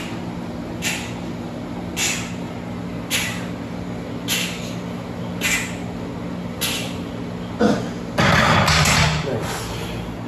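A lifter's sharp breaths on the bench press, about one a second, then a louder stretch of straining and grunting near the end. A steady low hum runs underneath.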